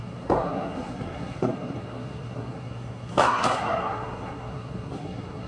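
Sharp knocks of hard cricket balls being struck and landing, echoing in a large hall. There is a loud knock about half a second in, a softer one a second later, then two quick knocks about three seconds in.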